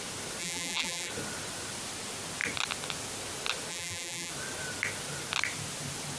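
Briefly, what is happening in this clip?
Smartphone dialer keypad tones.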